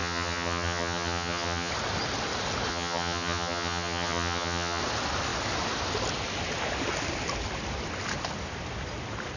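Shallow floodwater running over stones and sand in a washed-out stream channel: a steady rushing hiss that grows fainter over the last few seconds, with a few light clicks near the end.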